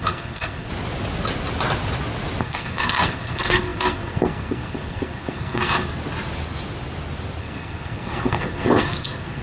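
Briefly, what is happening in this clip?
Tiny scissors snipping parts off a thin metal model-kit sheet, with light clicking and rattling of the metal as it is handled. The snips are sparse.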